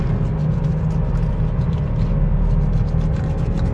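Boat engine idling steadily with a low hum, with small clicks and rubbing from fish being handled in an iced fish box.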